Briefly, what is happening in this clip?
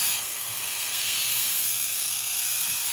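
Hardinge CNC lathe running a threading cycle on a stainless barrel tenon with an 18 TPI insert.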